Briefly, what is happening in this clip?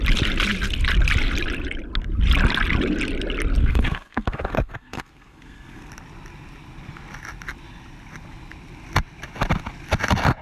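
Turbulent river water churning and splashing around a GoPro in fast white water below a waterfall, dipping under and breaking the surface in loud, choppy surges with a deep rumble.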